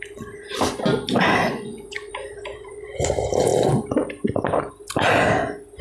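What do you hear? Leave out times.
Slurping and gulping as curry gravy is drunk straight from a glass bowl, in about five separate bursts with short pauses between.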